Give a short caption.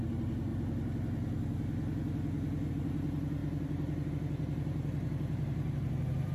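Off-road rock-crawler engine running loud, its pitch rising and falling as it is revved over the rock.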